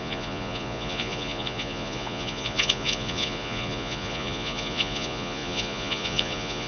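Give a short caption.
Underwater ambient noise picked up by a camera in its waterproof housing.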